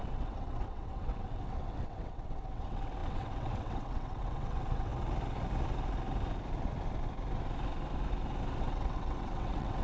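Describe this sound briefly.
Royal Enfield Himalayan's single-cylinder engine running steadily while the motorcycle cruises, under a heavy, unsteady low rumble of wind on the microphone.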